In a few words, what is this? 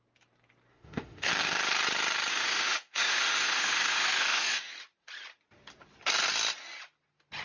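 impact driver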